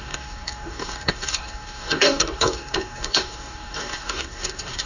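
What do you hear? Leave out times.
Scattered light metallic clicks and taps from hands working the copper refrigerant tubing and coil inside an AC condenser cabinet, about half a dozen at irregular spacing.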